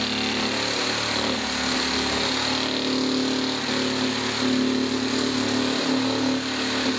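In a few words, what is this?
power shear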